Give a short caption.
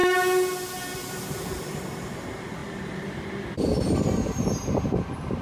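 NSW TrainLink D set electric train sounding its horn: a brief hiss of air.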